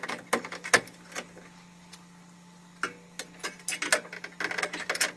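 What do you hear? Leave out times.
Irregular clicks, taps and light knocks of a T8 LED tube being handled and seated into a ceiling fluorescent fixture's sockets.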